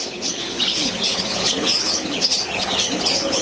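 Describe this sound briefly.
A roomful of caged budgerigars chattering and chirping without a break.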